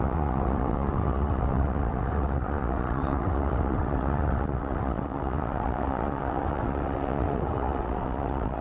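Jet airliner engines making a steady, deep rushing noise that holds at an even loudness.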